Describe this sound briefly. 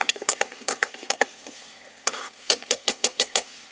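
A metal spoon stirring cowboy coffee in a metal camp pot: scattered clinks and scrapes against the pot.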